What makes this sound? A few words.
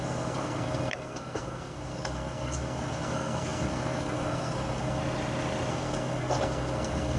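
machinery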